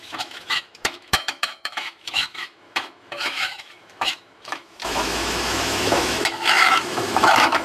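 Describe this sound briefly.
Food sizzling in a frying pan while a utensil stirs and clinks against the metal.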